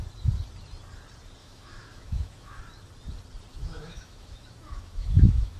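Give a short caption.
Low puffs of air buffeting the earphone microphone now and then.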